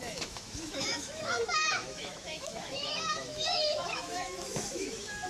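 Several children talking and calling out at once, high voices overlapping, with the loudest call about one and a half seconds in.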